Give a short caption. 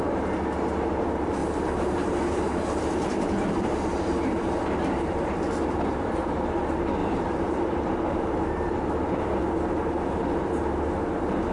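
JR KiHa 75 series diesel railcar running at a steady pace, heard from inside the car: engine drone with wheel and rail noise, even throughout.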